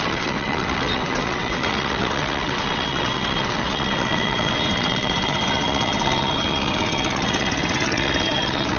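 Motorcycle engine running at road speed, with steady wind noise on the microphone.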